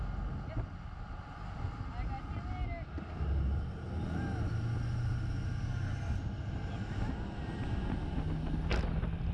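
Parasail boat underway: its engine runs with a low, steady hum under wind and rushing water. A faint rising whine comes in over the second half, and there is a single sharp click near the end.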